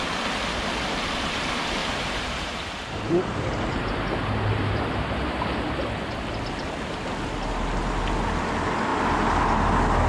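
The upper Ruhr river rushing over stones in its shallow walled channel: a steady flowing-water noise that swells louder near the end.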